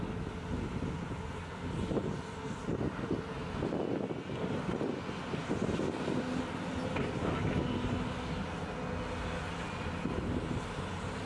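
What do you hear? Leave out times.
Heavy diesel machinery at work: a large hydraulic excavator and dump truck running.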